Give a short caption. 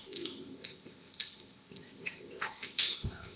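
A person eating chicken feet in spicy rica sauce close to the microphone: wet lip smacks, finger-sucking and chewing in irregular bursts as the tender skin is sucked off the bones.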